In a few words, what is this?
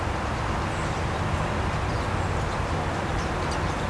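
songbird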